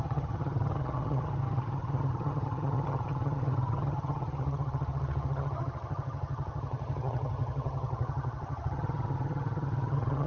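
Yamaha Exciter 150's single-cylinder four-stroke engine running at low speed, easing off about halfway to a slow, even beat of separate firing pulses and picking up again near the end.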